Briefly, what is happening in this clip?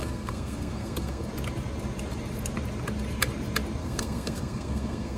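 Scattered small metallic clicks and taps as a starter motor's mounting bolt is worked in by hand, over a steady low hum.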